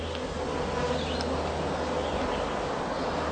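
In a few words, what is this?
bees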